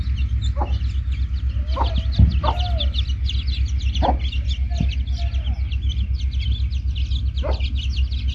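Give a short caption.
Domestic chicks peeping continuously in many short high chirps.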